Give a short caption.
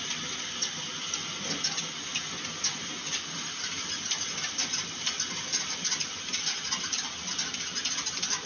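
Belt-driven band saw cutting through a log, its rasping noise mixed with the steady running of the old black diesel engine that drives it through a long flat belt and pulleys.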